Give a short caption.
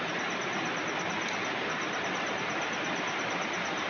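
Steady rush of flowing river water, with faint trains of insect chirps repeating high above it.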